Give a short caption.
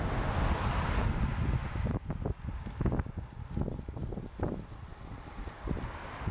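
Wind buffeting the microphone of a camera riding on a moving road bicycle: a steady low rumble broken by frequent gusty thumps.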